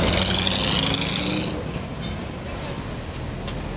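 An electric city transit vehicle running, with a high whine that rises slightly in pitch for the first second and a half over a steady low rumble, then a couple of short clicks.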